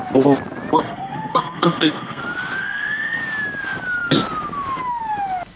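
A siren wailing in one slow rise and fall of pitch, heard over a breaking-up video-call line with clipped fragments of a man's voice. The sound cuts off suddenly near the end as the connection drops.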